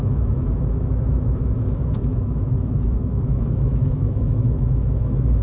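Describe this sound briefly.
2011 Škoda Fabia's 1.6 TDI four-cylinder turbo diesel and its tyres heard from inside the cabin while cruising: a steady, deep drone of engine and road noise.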